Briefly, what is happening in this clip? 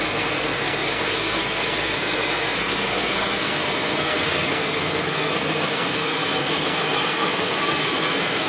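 Band sawmill running and sawing lengthwise through a cempedak log, a loud steady whine and rasp of the blade in the wood with the motor's hum beneath.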